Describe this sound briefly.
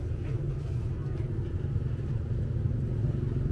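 Street-market ambience: a steady low rumble of road traffic and motorbikes, with voices of people talking in the background.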